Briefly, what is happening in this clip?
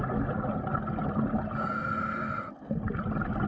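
Underwater sound of a diver's breathing.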